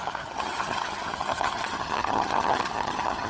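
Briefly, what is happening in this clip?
Tyres of an Acura MDX SUV crunching over loose gravel as it rolls slowly past, with a steady crackle and many small stone pops.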